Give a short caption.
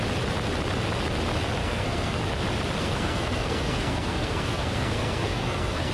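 Luscombe light aircraft in level flight, heard from a wing-mounted camera: the steady low drone of its piston engine under a constant rush of airflow over the microphone.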